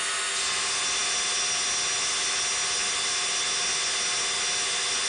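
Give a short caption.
Bridgeport milling machine cutting a slot in a metal block with an end mill: a loud, steady whine that shifts slightly in pitch a few times.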